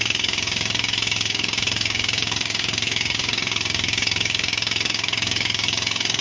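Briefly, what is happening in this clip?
Tow boat's engine running steadily at speed, over a steady hiss of rushing water and wind.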